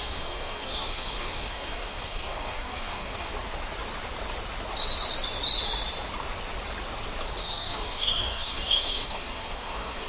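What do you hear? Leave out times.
Birds chirping, many short calls coming and going over a steady background hiss.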